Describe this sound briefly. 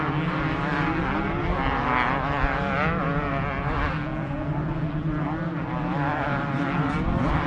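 Several two-stroke motocross bikes racing, their engines revving up and down with a buzzing, wavering pitch.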